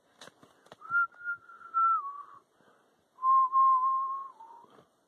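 A person whistling two drawn-out notes, the first starting about half a second in and the second just past the middle; each wavers a little and drops in pitch at its end. A few faint clicks come before the first note.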